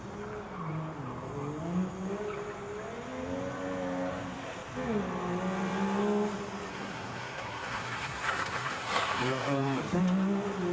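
Car engine revving up and dropping back again and again as the car is driven hard round a cone course, with a burst of tyre skid noise about two-thirds of the way through.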